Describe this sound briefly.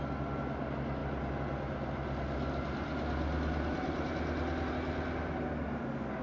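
Diesel locomotive engine running steadily.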